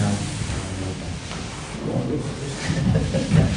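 A man's low, indistinct voice sounds, with audible breathing.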